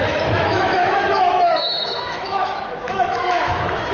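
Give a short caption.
A basketball bouncing on a hardwood gym floor during play, under unintelligible voices of players and spectators, all echoing in a large gymnasium.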